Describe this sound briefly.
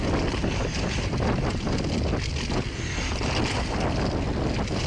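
Wind buffeting the camera microphone over the rumble and rattle of a mountain bike rolling downhill on a dry dirt trail, its tyres crunching over the ground.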